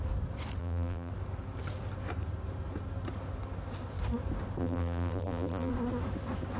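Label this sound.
honey bee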